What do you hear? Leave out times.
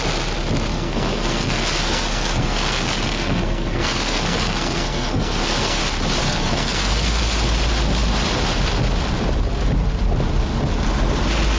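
Heavy tropical-storm rain driving against a car's windshield and body, heard from inside the car, in waves of louder and softer hiss.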